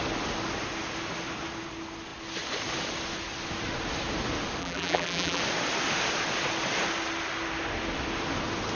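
Ocean waves washing and surging, swelling louder about halfway through, over a faint steady hum.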